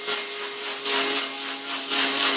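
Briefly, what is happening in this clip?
Electric motor of a woodworking machine running steadily in the workshop: a hum with a high hiss.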